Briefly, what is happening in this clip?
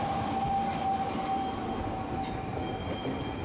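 NS double-deck electric train pulling into a station platform.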